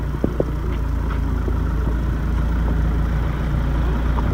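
Mahindra Thar's engine running at a low idle as the SUV creeps down a steep muddy slope, getting gradually louder as it comes closer, with a few faint clicks.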